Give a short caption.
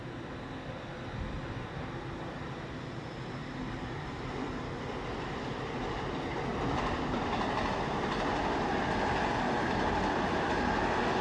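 A train passing by.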